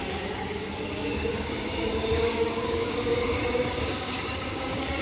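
Melbourne Metro High Capacity Metro Train (electric multiple unit) passing close by, with a steady electric hum over the rumble of wheels on rail.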